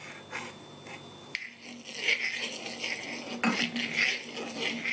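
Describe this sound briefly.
A metal spoon stirs a foamy lye-and-oil soap mixture in a metal pot, scraping against the pot in rapid strokes.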